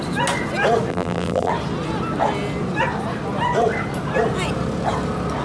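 A dog yipping over and over, short high calls coming about once or twice a second, over background chatter.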